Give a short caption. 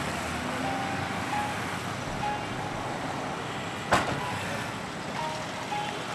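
Steady roadside traffic noise.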